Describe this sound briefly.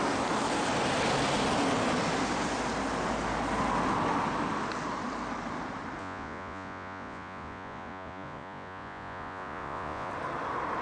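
Road traffic passing.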